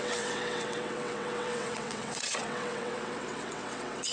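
Things being handled at a drawer fridge: a sharp clack about halfway through and a short rattle near the end as a glass bottle is taken out, over a steady electrical hum.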